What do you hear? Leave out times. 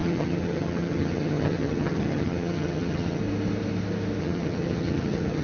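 Steady heavy diesel drone of a John Deere 8700 self-propelled forage harvester chopping corn close alongside, mixed with the tractor the microphone rides on, holding an even pitch throughout.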